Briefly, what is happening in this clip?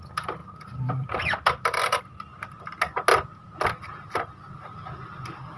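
A screwdriver working against the plastic and metal parts inside an opened Epson L3110 inkjet printer: a scattered run of small clicks.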